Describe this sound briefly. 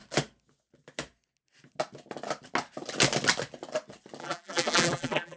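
Clear plastic Cheetah sport-stacking cups clicking and clattering in rapid runs as they are stacked up and brought down on a stacking mat.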